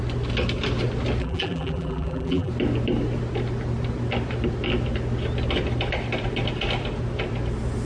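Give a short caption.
Irregular small clicks and taps of a screwdriver and wire on a plastic thermostat terminal block as the green fan wire is seated and its terminal screw tightened, over a steady low hum.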